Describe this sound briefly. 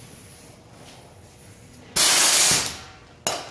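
Compressed-air gravity-feed spray gun hissing as base coat blending solvent is sprayed onto panels: a series of trigger pulls.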